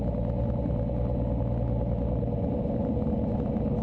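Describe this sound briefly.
Slingsby T-67 Firefly's piston engine and propeller running at low power while the aircraft taxis, heard from inside the cockpit.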